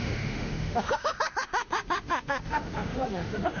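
Men talking in quick syllables, over the steady noise of passing road traffic that is most noticeable in the first second.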